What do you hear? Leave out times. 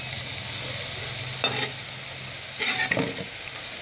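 Fish-roe fritters frying in hot oil in a metal wok, with a steady sizzle, and a metal spatula clinking and scraping against the pan a few times as the fritters are lifted out.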